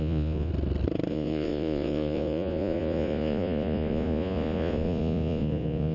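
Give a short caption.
Dirt bike engine heard from the rider's own helmet, revving up and dropping back over and over as it accelerates, shifts and slows through the turns and straights of a motocross track.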